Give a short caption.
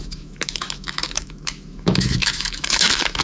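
Foil trading-card booster pack crinkling and tearing open in the hands, in two loud spells of crackling.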